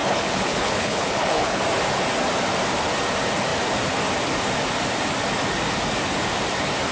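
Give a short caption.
Wesumat rollover car wash gantry running with a loud, steady rushing noise as it travels along the car, with a faint high steady tone underneath.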